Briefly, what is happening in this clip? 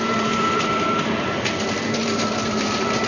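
Parkside PLS 2600 B2 electric leaf blower/vacuum running steadily at full power: a dense rush of air under a steady motor hum and a higher, slightly wavering whine.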